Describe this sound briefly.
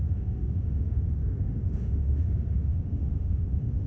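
A steady low rumble with no distinct pitch.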